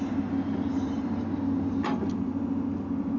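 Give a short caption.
Hyundai 215L crawler excavator's diesel engine running steadily under digging load.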